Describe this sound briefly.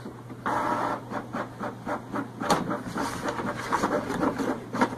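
Paper rustling and scratching as a cat paws at sheets in an inkjet printer's output tray: a long run of irregular, quick scratchy rustles and light taps.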